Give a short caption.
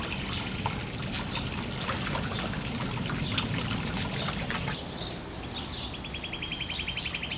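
Water trickling steadily.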